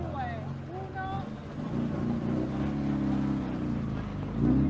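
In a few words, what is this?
car engine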